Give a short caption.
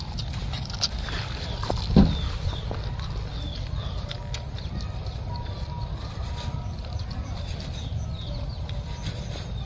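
Chickens clucking faintly in the background over a low steady rumble.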